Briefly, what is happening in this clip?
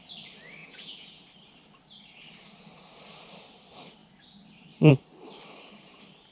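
Woodland ambience.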